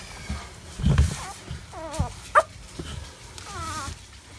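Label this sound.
puppy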